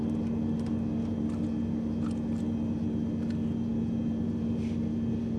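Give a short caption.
Bow-mounted electric trolling motor running with a steady, even hum.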